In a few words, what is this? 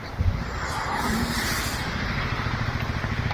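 motorcycle engine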